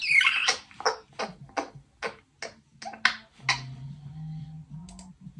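Congo African grey parrot vocalizing: a quick burst of whistled chatter, then a run of short sharp clicks and chirps, about two or three a second. A low hum sounds for about a second and a half after the clicks.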